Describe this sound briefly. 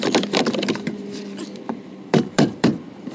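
Plastic door trim panel of a BMW E46 front door being pressed onto the door by hand.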